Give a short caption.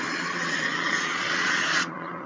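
Bristle paintbrush scrubbing oil paint onto a canvas.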